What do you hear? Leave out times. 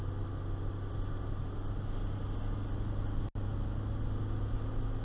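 Ford Festiva's stock 63 hp four-cylinder engine running steadily in gear while towing a trailer, heard from inside the small car's cabin as a low, even drone with road noise.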